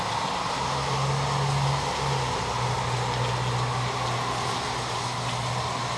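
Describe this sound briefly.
Steady vehicle noise.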